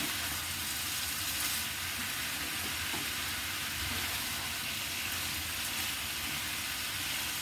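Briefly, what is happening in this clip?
Cubed turnip and potato sizzling in a frying pan, the sizzle coming up at once as the lid is lifted off. They are stirred with a wooden spatula that knocks against the pan a few times.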